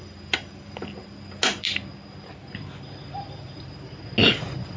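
A few sharp clicks in the first two seconds and a louder knock about four seconds in, from handling and switching on a Piro MW-88 swiftlet sound player, over a faint steady electrical hum. The swiftlet calls have not started yet.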